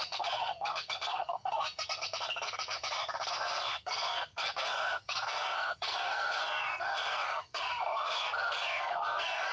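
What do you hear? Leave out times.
White-breasted waterhen calling.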